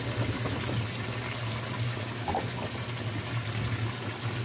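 GE top-loading washer (model GTW330ASK4WW) filling: streams of water pour from the fill spout into the wash basket with a steady splashing rush and a low hum beneath. There is one brief higher-pitched sound about two and a half seconds in.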